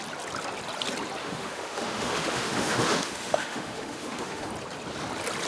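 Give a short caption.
River water splashing and sloshing at the side of a boat, a dorado held in the water for release.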